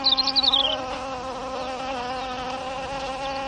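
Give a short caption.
Wings of a long-tongued hoverfly in flight, a steady buzzing hum.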